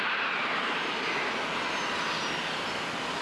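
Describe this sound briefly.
Boeing 737 jet engines passing on the runway just after landing.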